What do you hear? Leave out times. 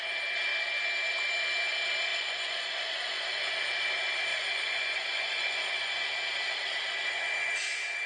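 Sound-decoder diesel engine sound of an HO-scale EMD SD40-2 model locomotive, its 16-cylinder 645 prime mover recording playing steadily through the model's small speaker with a thin, whiny tone.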